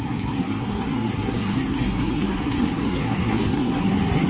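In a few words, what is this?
toy train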